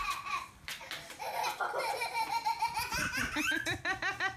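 High-pitched excited laughter: a held squeal, then a quick run of ha-ha-ha near the end, with a low steady hum beneath it in the second half.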